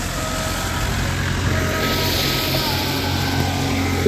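Road traffic passing on a wet road: a bus's engine drones steadily under a tyre hiss that swells in the middle, and a motorbike comes up near the end. A short knock sounds about four seconds in.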